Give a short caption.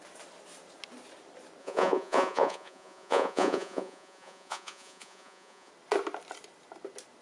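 Hard plastic parts of a Sharp EJCP10BJR slow juicer knocking and clattering as they are handled and taken apart, with its pulp-packed bowl over a stainless sink. The clatter comes in four short bursts.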